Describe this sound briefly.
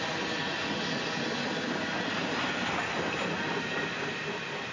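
Freight train of covered hopper cars rolling past, steel wheels running on the rails. The sound is steady and loud.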